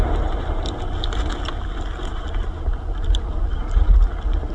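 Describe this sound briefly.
Wind buffeting the microphone and tyre rumble from an electric mountain bike riding fast down a trail, with frequent sharp clicks and rattles from the bike over rough ground.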